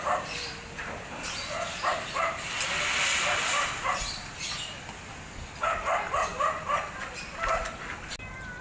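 A dog barking repeatedly in short clusters of barks, with a brief rushing noise swelling in the middle.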